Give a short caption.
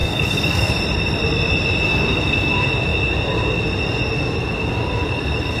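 Wheel flanges of a double-stack intermodal freight train squealing against the rail on a sharp curve: several steady high pitches held together over the low rumble of the well cars rolling past. The sound fades gradually.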